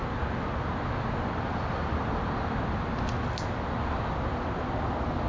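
Steady outdoor background noise, with two short crinkles of the thin plastic protective film being handled about three seconds in.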